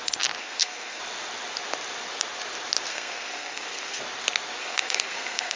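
Knitting needles clicking lightly against each other and the cable needle as stitches are knitted off it: faint, sharp clicks at irregular intervals, several close together in the second half.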